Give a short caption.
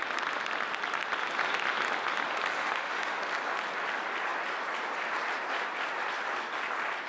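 Audience applauding.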